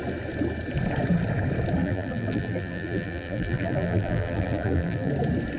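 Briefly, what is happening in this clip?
Scuba breathing heard underwater through a camera housing.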